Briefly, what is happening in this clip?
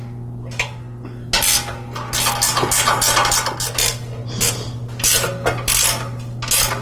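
A ratchet socket wrench clicking in quick runs as the bolts of a tiller's lower belt guard are tightened.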